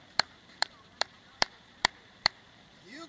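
Six sharp knocks at an even pace, about two and a half a second, with a brief voice at the start and again near the end.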